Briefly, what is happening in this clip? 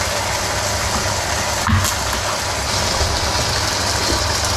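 Kitchen knife slicing and chopping garlic cloves on a bamboo cutting board.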